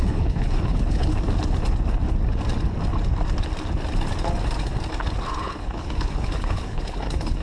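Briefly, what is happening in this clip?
Trek Fuel EX 8 full-suspension mountain bike descending loose rocky singletrack: steady wind rush on the microphone, with the tyres crunching over stones and the bike rattling and clattering.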